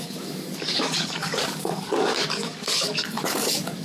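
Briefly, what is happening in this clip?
Sheets of paper rustling and being shuffled and handled on a table in quick, irregular bursts, over a steady low hum.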